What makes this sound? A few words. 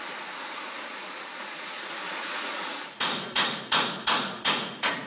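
hammer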